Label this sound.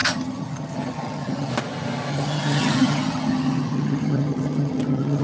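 motor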